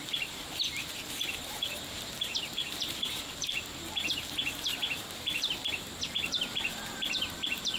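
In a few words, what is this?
bird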